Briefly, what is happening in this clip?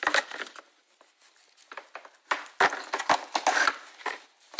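Clear plastic wrap crinkling and crackling right at the microphone, in irregular bursts full of sharp clicks, with a couple of short lulls.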